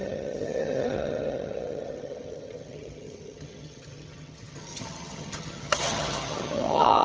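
Badminton rackets striking a shuttlecock during a doubles rally: two or three sharp hits about four and a half to five and a half seconds in. A player's loud shout follows near the end, with other players' voices early on.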